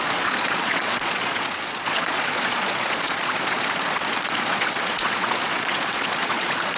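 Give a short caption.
Heavy rain falling steadily: a dense even hiss with many close individual drops ticking through it.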